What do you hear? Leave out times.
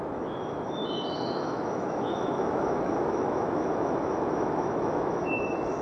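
Summer outdoor ambience: a steady hiss with a few short, high bird chirps.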